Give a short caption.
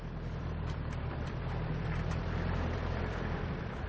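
Pickup truck engine running as the truck pulls up.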